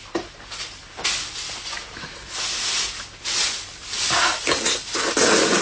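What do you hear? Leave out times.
Close, wet mouth sounds of eating soft braised eggplant in chili sauce: slurping, sucking and chewing, in irregular bursts.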